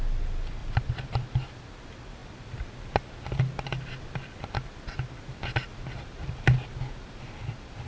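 Handling noise on an action camera: irregular sharp clicks and light knocks close to the microphone, starting about half a second in, as the camera is moved.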